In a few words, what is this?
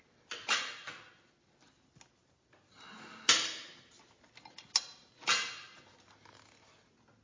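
sewing machine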